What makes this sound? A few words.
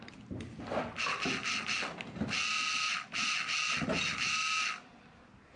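electric motor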